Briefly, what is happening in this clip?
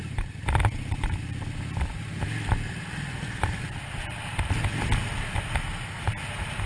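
Yamaha Drag Star 650's air-cooled V-twin engine running steadily while the motorcycle is ridden, heard from on board.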